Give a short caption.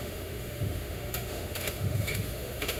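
Marinated meat sizzling on a tabletop yakiniku grill.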